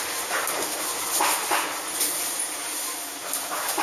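Inside the cab of an electric commuter train pulling slowly out of a station: steady running noise broken by a few short, sharp sounds, the loudest about one and a half seconds in.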